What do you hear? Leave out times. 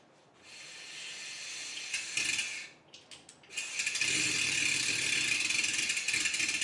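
Light clicks and metal taps from a wrench tightening a pipe clamp.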